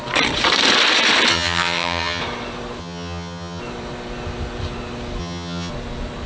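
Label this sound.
roll-up shutter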